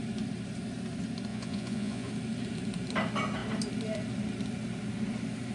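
Vegetable kebabs sizzling on an indoor countertop grill over a steady low fan hum, with a few light clicks and a short clatter about three seconds in.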